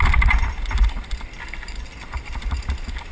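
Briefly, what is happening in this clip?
Mountain bike jolting down a rough, rocky dirt trail.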